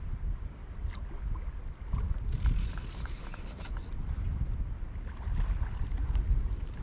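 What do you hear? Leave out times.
Wind buffeting the microphone in a steady low rumble over a shallow flowing river, with a few brief bursts of hiss and scattered light clicks.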